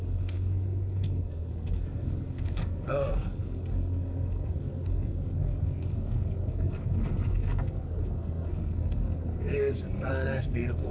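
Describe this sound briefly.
Inside a minivan driving slowly: a steady low rumble of engine and road noise in the cabin.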